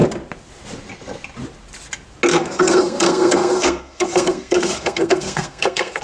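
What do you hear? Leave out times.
A space-saver spare wheel being handled into a car's trunk well.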